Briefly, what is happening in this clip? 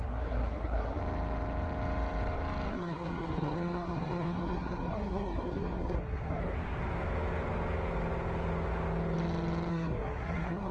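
Ford Mustang GT's 5.0-litre V8 running through a Borla ATAK cat-back exhaust while driving. The engine note climbs with the revs and drops back at several gear changes between stretches of steadier cruising.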